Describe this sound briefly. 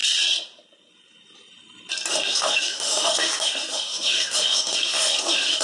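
Metal knocks from a dry aluminium kadai on the stove.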